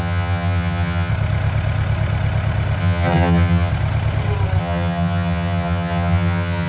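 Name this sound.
tractor engine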